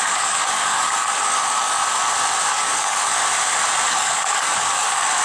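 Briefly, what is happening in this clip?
Steady rushing wind and road noise of a moving Yamaha Majesty S scooter, heard through its handlebar-mounted camera, with a few faint clicks.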